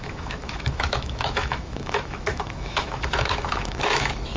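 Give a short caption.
Typing on a computer keyboard.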